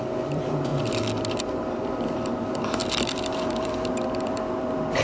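Four-pole RF face handpiece of a 5-in-1 cavitation/RF beauty machine running after being started: a steady high-pitched electrical whine, with light handling clicks and rustling about three seconds in and again near the end.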